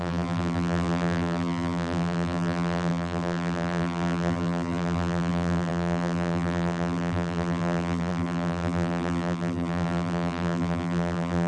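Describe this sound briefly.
Tugboat diesel engines droning steadily under way, a low even hum with rushing water and wind noise over it.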